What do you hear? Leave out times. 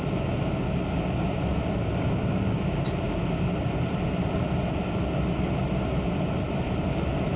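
Steady low engine and road noise heard from inside a car's cabin as it drives along a snow-covered street.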